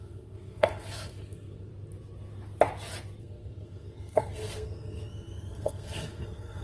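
Knife slicing through a ball of fresh mozzarella and knocking on a wooden cutting board, four sharp knocks every second and a half or so, over a low steady hum.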